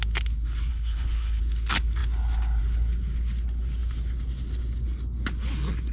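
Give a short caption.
Nylon shell of a down sleeping bag rustling and crinkling in a few short bursts as a person shifts inside it.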